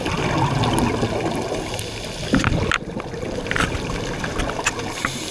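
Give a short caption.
Underwater sound picked up by a camera in a waterproof housing.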